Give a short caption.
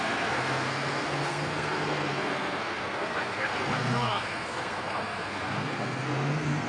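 Heavy road traffic passing close by.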